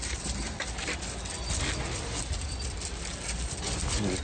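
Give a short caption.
Outdoor ambience.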